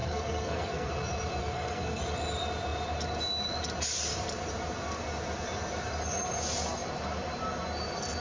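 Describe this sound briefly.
Passenger train running along the line, heard from on board: a steady rumble of wheels on rail with thin high wheel squeal at times.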